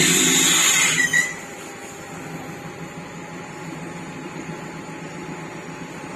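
Off-road 4x4's engine revs briefly, with a loud rush of noise for about a second, then settles back to running steadily while the vehicle sits in deep mud.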